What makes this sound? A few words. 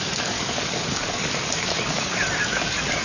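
rain ambience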